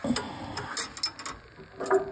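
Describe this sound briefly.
Light metallic clicks and clinks of wrenches on the rocker-arm adjusting nut and lock nut of a Honda GX620's overhead valves, while the valve clearance is being set. They come at irregular moments.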